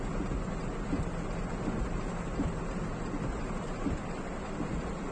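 Heavy rain drumming on a car's roof and windshield, heard from inside the cabin: a steady hiss with scattered louder drop hits.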